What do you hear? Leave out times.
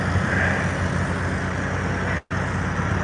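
Street traffic with a coach bus driving past.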